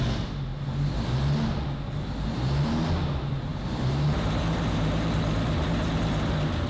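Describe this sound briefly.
1950 Pontiac Chieftain's flathead engine running just after starting from long storage. It idles steadily.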